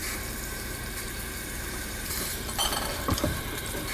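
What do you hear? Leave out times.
Thin stream of filtered tap water running into a stainless-steel stockpot of frozen vegetable scraps, a faint steady hiss.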